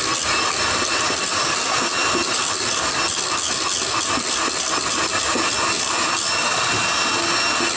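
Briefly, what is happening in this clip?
Electric hand mixer running steadily, its beaters whipping cream in a steel bowl, a constant motor whine with a rattling hiss. The cream is being beaten toward a stiff, non-runny consistency.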